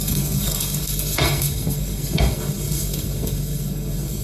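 A spoon stirring thick appam batter in a glass bowl: a wet scraping, broken by a few sharp clicks of the spoon against the glass.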